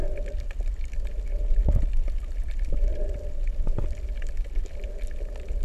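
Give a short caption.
Underwater sound heard through a GoPro HD Hero 3's waterproof housing: a steady, muffled low rumble of moving water with irregular gurgles and a few sharp clicks.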